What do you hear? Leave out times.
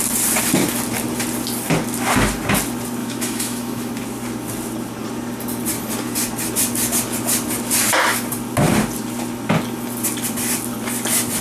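Kitchen knife cutting the rind off a watermelon on a wooden cutting board: irregular sharp knocks of the blade and fruit against the board, over a steady low hum.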